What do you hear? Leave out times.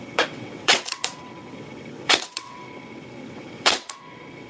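Tokyo Marui G3 SAS airsoft electric gun with 18:1 gears, a double sector gear and its stock air nozzle, firing single shots into a chronograph.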